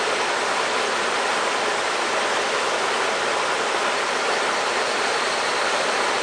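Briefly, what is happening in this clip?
Steady rushing of a shallow river flowing over rocks.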